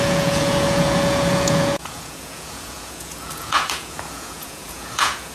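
A steady appliance-like hum with one constant tone stops abruptly about one and a half seconds in. Then, in a quieter room, a spoon stirring shredded chicken knocks sharply against the mixing bowl: two clicks close together about three and a half seconds in, and one more about a second and a half later.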